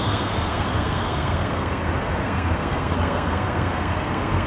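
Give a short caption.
Diesel passenger locomotive approaching slowly with a steady low engine rumble.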